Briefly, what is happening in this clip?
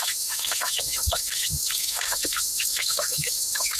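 Eggs frying in a wide, shallow metal pan: a steady sizzle of hot fat with many small, quick pops and spatters.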